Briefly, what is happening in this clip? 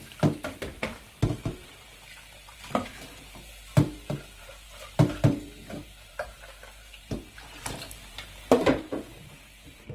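Water running into an enamel bowl of coarsely blended black-eyed beans in a stainless steel sink, stirred and swished by hand to float off the bean skins. Frequent irregular knocks and clatters of the bowl and hand come over the steady rush of water.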